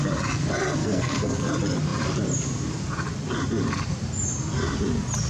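Long-tailed macaques making short, rapid calls, about two or three a second: a frightened or agitated vocalization.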